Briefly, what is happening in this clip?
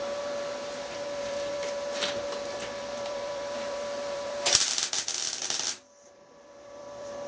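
A steady hum.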